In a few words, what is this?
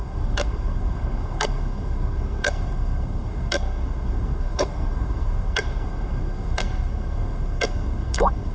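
clock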